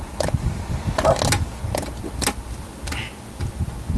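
Small Caframo Dragonfly desk fan's plastic blades clicking and knocking irregularly as a cat paws at them while it runs, with the paw stalling the blades; a low steady motor hum underneath.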